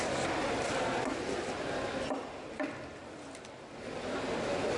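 Heavy knife chopping through rohu fish steaks on a wooden chopping block: several sharp, separate chops over a steady background murmur that dips briefly in the middle.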